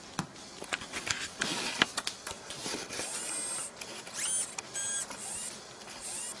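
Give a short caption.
A few sharp clicks and taps.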